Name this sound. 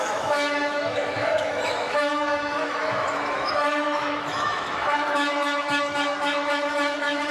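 horn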